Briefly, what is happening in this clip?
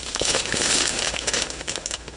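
Crinkling and rustling of component packaging being handled, dense and irregular with small sharp crackles.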